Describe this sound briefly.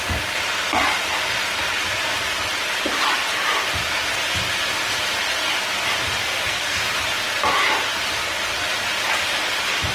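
Chicken strips frying in oil in a wok, a steady sizzle that slowly eases a little, with a few sharp knocks of a knife on a wooden chopping board as garlic is crushed and chopped.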